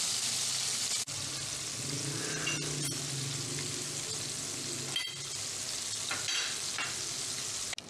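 Batter-coated chicken pieces deep-frying in hot oil in a wok: a steady sizzle, with a couple of sharp clicks in the second half.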